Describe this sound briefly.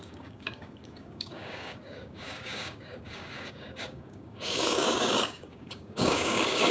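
Close-miked eating sounds: chewing with small wet mouth clicks.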